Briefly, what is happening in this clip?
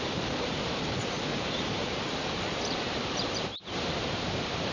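Waterfall: a loud, steady rush of falling water, with faint high bird chirps now and then.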